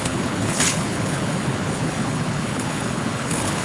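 Leafy plant stems rustling briefly as they are handled, about a second in and again near the end, over a steady outdoor hiss.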